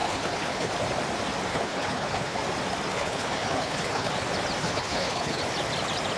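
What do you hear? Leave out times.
Mountain stream rushing over rocks.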